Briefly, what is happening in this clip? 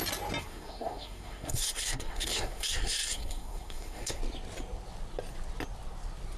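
Metal scraper scraping baked flatbreads off the inner brick wall of a tandoor.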